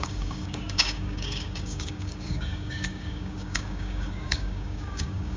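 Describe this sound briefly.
Scattered sharp clicks and taps as hands handle a plastic fitness-tracker module and its silicone wristband strap, pressing the module into the strap and bending the band. Underneath is a steady low hum.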